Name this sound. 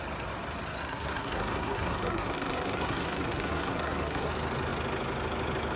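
diesel engine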